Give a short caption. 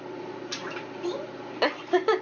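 Toddler in a bathtub, with a steady hiss like water and a few knocks of plastic bath toys against the tub.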